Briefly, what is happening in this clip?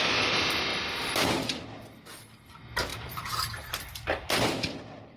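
Four single rifle shots from an AK-pattern rifle, fired at uneven intervals.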